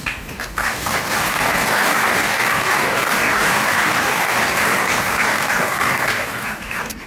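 Audience applauding: a few scattered claps at first, swelling into steady applause that fades out near the end.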